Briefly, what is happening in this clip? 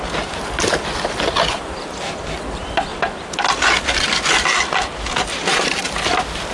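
Hollow clay bricks knocking together as they are lifted off a stack and carried.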